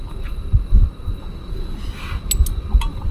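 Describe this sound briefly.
A spoon clinking against a metal camp cooking pot as a meal of rice, beans and tofu is stirred: a handful of light clinks.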